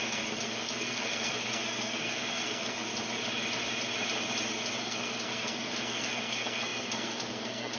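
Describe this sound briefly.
Metal lathe running steadily, with a continuous machine whine and hiss as a parting tool squares up the shoulder on a spinning rifle barrel.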